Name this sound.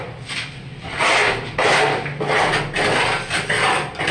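scraping tool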